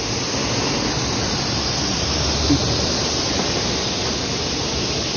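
Steady hiss with a faint low rumble underneath, unchanging throughout.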